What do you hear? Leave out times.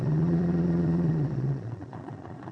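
Honda CB550's air-cooled inline-four engine idling, with four throttle blips that rise and fall in pitch.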